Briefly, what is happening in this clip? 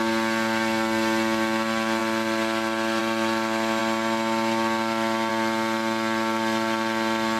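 Gas-engine hybrid pentacopter in flight: its petrol engine and rotors make a loud, steady drone that holds one pitch throughout.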